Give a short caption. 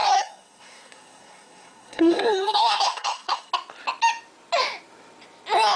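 A baby laughing in several separate bursts of high-pitched giggles and belly laughs.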